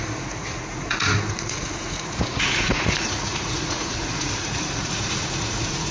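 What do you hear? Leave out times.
Steady low kitchen hum with a few short, light knocks and clicks, a spatula working thin flour-batter flatbreads on an iron tawa.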